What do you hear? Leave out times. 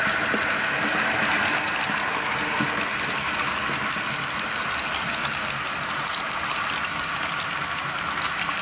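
Model diesel locomotive's ESU sound decoder playing a steady diesel engine sound through a small onboard speaker, with fine steady ticking from the model train's wheels on the track.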